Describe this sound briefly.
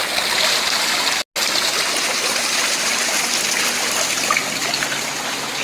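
Running water splashing and trickling steadily.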